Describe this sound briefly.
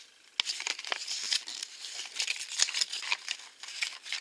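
Paper collector's checklist and toy packaging crinkling as they are unfolded and handled, in several long stretches with short pauses.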